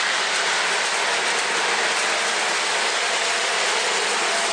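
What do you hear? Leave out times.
O-gauge Lionel LionChief GE ET44 Tier 4 locomotive and double-stack well cars running around the track: a steady rumble of small wheels on rail mixed with the engine's onboard diesel sound.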